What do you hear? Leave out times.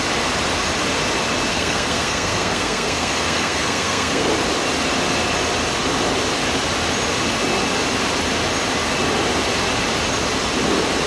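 Spiral conveyor running, its slat chain carrying cartons around the helix, giving a steady, even mechanical noise with no change in level.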